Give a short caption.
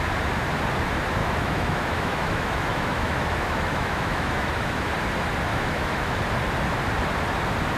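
Steady rushing wind noise on the tail camera of an RC electric airplane in flight, with the airplane's motor and propeller hum mixed into it.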